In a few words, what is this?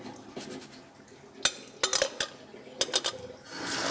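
water tap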